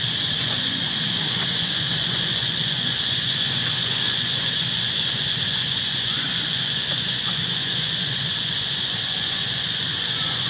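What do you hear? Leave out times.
Steady, high-pitched insect chorus that goes on without a break, with a low steady hum beneath it.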